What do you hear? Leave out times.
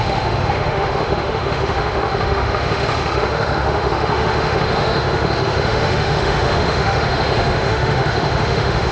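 Double-headed English Electric diesel-electric locomotives DI 1102 and DG 772 working hard, hauling a passenger train up a grade.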